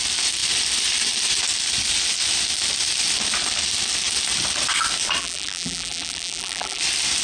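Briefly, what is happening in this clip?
Rice being stir-fried with leftover grilled beef intestines on a hot grill plate, sizzling steadily while a spatula and chopsticks scrape and click against the pan.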